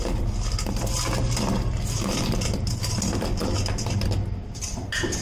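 Thick Manchurian gravy simmering in a pan on a low flame, its bubbles popping in small irregular clicks, as fried vegetable Manchurian balls are dropped into it, over a low steady hum. A single sharper knock comes about four and a half seconds in.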